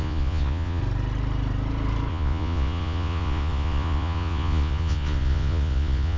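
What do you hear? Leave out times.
A small motorcycle engine running steadily at low speed, its low hum unbroken throughout.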